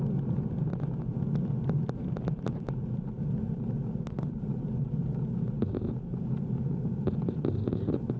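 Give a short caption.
Steady low rumble inside a jet airliner's cabin as it rolls along the runway, from the engines and the wheels on the pavement.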